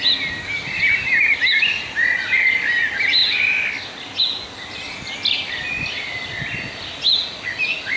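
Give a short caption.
Garden birdsong: several songbirds chirping and trilling in quick, overlapping phrases.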